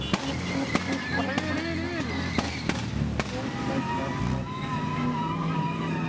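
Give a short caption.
Pickup trucks spinning donuts and drifting: tyres squealing in long wavering screeches over engines held at high revs.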